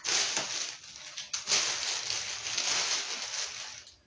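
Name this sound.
plastic bag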